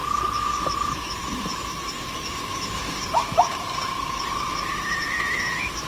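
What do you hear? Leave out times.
Night chorus of frogs and insects.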